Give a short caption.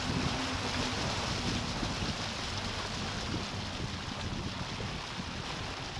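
Wind buffeting the microphone and water rushing and splashing along the hull of a Hobie Tandem Island sailing trimaran moving at speed.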